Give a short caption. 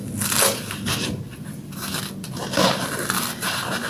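A kitchen sponge being torn apart by hand, its foam plucked away from the dark green scouring-pad layer: irregular scratchy ripping sounds.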